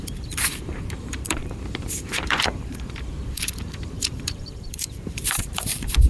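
Thin Bible pages rustling and flicking faintly as a book is opened and its pages fanned through, with a few louder page flips scattered through; a low rumble comes in near the end.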